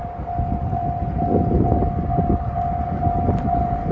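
Railway level-crossing warning bell ringing in one steady tone that repeats about twice a second, over the low rumble of an approaching KiHa 183 series diesel express train.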